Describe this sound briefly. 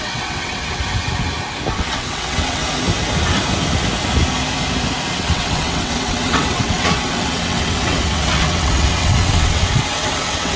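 Steam locomotive standing and hissing steam.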